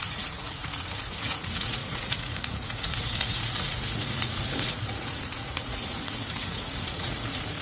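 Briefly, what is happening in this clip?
Bean sprout pancakes sizzling steadily in hot oil in a frying pan, with scattered sharp crackles. Wooden spoons scrape and tap lightly against the pan as the pancakes are turned.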